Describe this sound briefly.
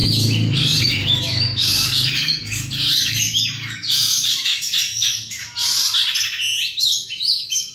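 Caged songbirds, a cendet (long-tailed shrike) among them, singing and chirping in rapid, varied, nearly unbroken phrases. The birds are set near one another to provoke competitive singing ('ngetrek'), the usual way of training a contest bird's fighting spirit.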